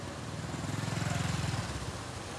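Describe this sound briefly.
A motorbike passes close by.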